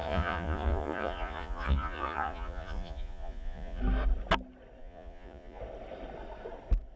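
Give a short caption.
Underwater camera audio.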